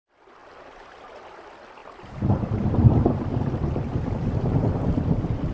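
Steady rain fades in, and about two seconds in a low rumble of thunder rolls in and keeps rumbling under the rain.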